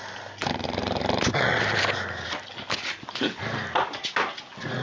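Clumber spaniel puppies growling and snuffling as they play-fight over a plush toy, with a few short, sharp yips in the second half.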